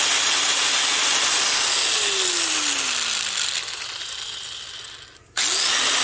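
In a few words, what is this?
grinder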